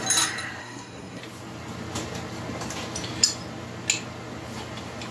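A few light metallic clinks and taps of metal workshop parts being handled, the first near the start with a brief ring and two more a little after three and four seconds in, over a steady low hum.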